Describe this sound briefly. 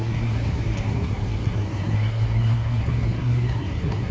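City street traffic on wet pavement.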